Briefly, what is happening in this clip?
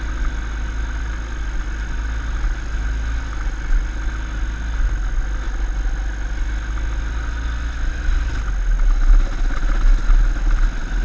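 Small motorcycle engine running as the bike rides along a rough dirt trail, the engine note rising and easing a little with the throttle, over a heavy low rumble.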